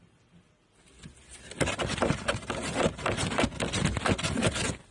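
Scratchy rustling of a cat's fur rubbing right against the phone's microphone: a rapid, uneven run of rough scrapes that starts about two seconds in and lasts about three seconds.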